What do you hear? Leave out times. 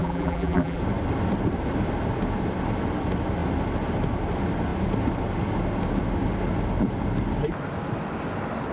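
Blizzard wind blowing across the microphone, over a low vehicle rumble with a few knocks.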